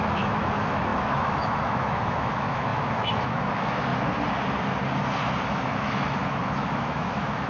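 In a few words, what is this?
traffic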